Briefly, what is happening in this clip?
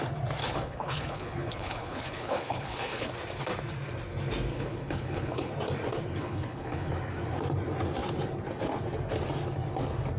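Cardboard model-kit box and paper instruction sheet being handled: scattered taps, scrapes and rustles as the box is closed up and set down, over a steady low hum.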